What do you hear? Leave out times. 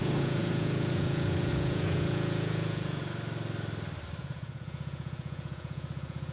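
Craftsman riding lawn mower engine, just started, running fast and loud.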